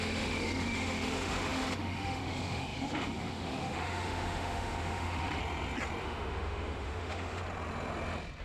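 Diesel engine of a Hyundai wheeled excavator running steadily under load as it digs and moves sandy earth, with a few short sharp knocks. The drone drops abruptly about one and a half seconds in and again near the end.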